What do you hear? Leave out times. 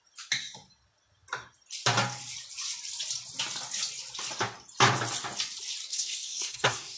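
A few light clinks of dishes.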